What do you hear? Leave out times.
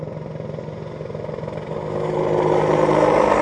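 AH-64 Apache's twin turboshaft engines and rotor blades, a helicopter flying past with a steady turbine whine over a rhythmic rotor chop.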